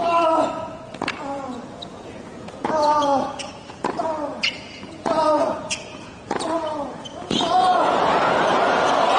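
A tennis rally on a hard court: seven racket strikes on the ball about a second apart, with the players grunting on their shots. Near the end the point finishes and the crowd breaks into cheering and applause.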